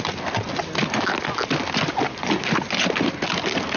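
Horses walking on dry, stony desert sand: irregular hoof steps knocking and crunching, several a second.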